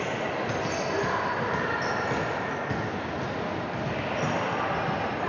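Basketball being dribbled and bounced on a hardwood gym floor, with short high sneaker squeaks and players' voices during play.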